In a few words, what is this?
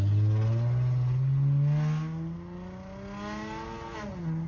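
car engine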